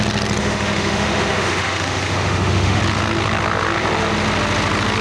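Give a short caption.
PT-17 Stearman's Continental seven-cylinder radial engine and propeller running at nearly full throttle, holding the tail off the ground while the biplane pivots on its main wheels.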